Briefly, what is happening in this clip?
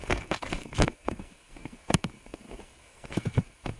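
Spotted woodpecker pecking at the wood of the tree close to the microphone: irregular sharp knocks, coming in quick runs.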